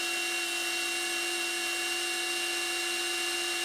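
Ingco 20V brushed cordless rotary hammer drill (CRHLI20168) running free at full speed with a steady motor whine. Its chuck turns at about 850 RPM in a no-load speed test.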